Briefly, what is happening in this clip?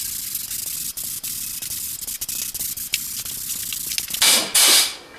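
Compressed-air gravity-feed spray gun hissing steadily as it sprays primer onto a motorcycle fuel tank.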